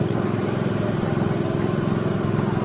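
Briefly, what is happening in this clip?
A small engine running steadily at a constant speed, with crowd chatter under it.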